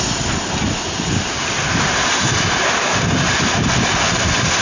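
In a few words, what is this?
steam locomotive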